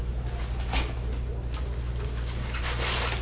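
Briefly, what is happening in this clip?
Foil trading-card packs and a cardboard box being handled.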